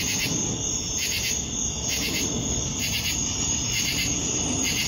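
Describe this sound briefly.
Jet airliner's engines passing overhead, a broad rumble that slowly fades as the plane flies away.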